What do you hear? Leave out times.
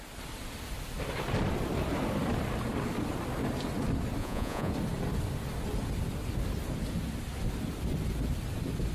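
Heavy rain falling steadily.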